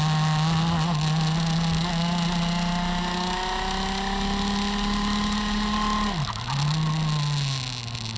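Rotax MAX FR125 125 cc single-cylinder two-stroke kart engine at full throttle, its pitch climbing steadily as the revs rise down a straight. About two-thirds through the revs drop suddenly, pick up briefly, then fall away as the kart slows.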